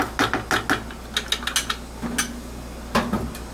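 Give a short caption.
Kitchen handling sounds.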